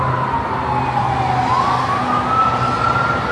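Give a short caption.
Emergency-vehicle siren in a slow wail.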